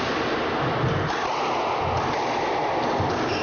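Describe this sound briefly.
Squash rally: a string of sharp thuds as the ball strikes the racquets and the court walls, with short high squeaks of shoes on the court floor.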